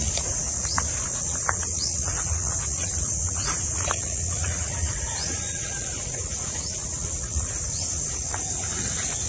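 Steady high-pitched drone of insects, with a few faint clicks and short rising chirps over it.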